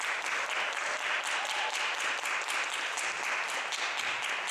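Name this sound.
audience applause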